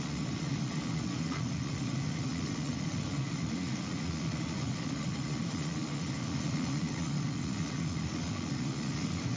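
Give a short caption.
Large power forging press running with a loud, steady low drone of machinery.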